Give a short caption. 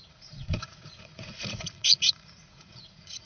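Blue tits calling inside a wooden nest box: several bursts of high, quick chirps. Between the bursts come knocks and fluttering scuffs of wings and feet against the wooden box.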